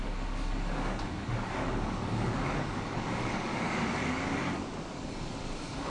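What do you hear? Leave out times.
Fiat 418 AC city bus's diesel engine running under way, heard from inside the cabin, its pitch rising and falling as the bus accelerates and changes gear through its manual gearbox.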